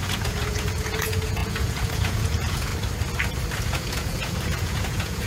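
A cat eating: faint scattered clicks and crunches of chewing, with one sharper click about a second in, over a low steady background rumble.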